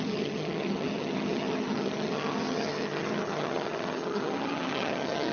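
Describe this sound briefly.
Several historic sports racing cars' engines revving together, their pitches rising and falling and crossing one another.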